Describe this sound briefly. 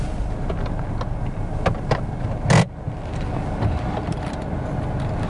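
Parked car with its engine idling in a steady low rumble.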